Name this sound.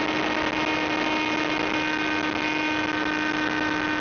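electric motor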